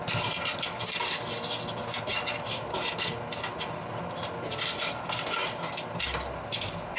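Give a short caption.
A cooking utensil scraping and clanking against a frying pan in quick, irregular strokes while stir-frying.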